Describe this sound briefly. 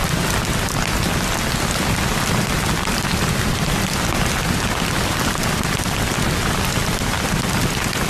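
Steady rain ambience mixed with a crackling fireplace: an even wash of rain with many small scattered pops and ticks throughout.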